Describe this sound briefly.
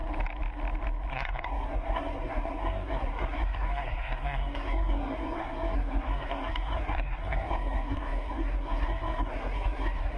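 Steady rushing and rumbling from riding a bicycle along a gravel track: wind buffeting the camera's microphone over the rumble of tyres rolling on the gravel. The noise stays unchanged throughout.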